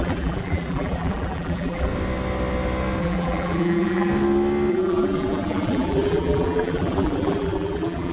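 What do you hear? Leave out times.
2014 Yamaha YZF R1's crossplane inline-four engine at speed, with wind noise on the microphone.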